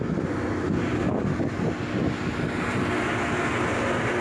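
Fishing vessel's engine running steadily, heard from the open deck over wind and sea noise, with a few knocks about one to two seconds in.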